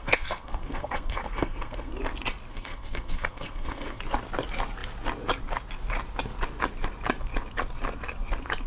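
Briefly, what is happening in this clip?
Close-miked biting and chewing of whole shell-on prawns, the shells crunching in many quick, irregular crackly clicks.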